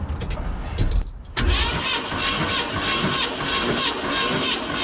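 Ford 460 big-block V8 being cranked over on its starter, spark plugs out, for a wet compression test. The steady cranking sets in about one and a half seconds in.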